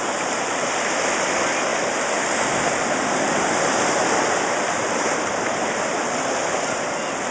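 Ocean surf breaking and washing below, a steady rushing hiss with no clear rise or fall.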